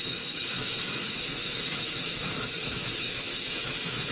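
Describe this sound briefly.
A steady hiss runs throughout. Two faint clicks late on come as a knife works at fish on a plate.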